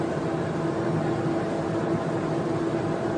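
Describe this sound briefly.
Steady hiss of a compressed-air spray gun spraying finish onto wood panels, over a constant motor hum.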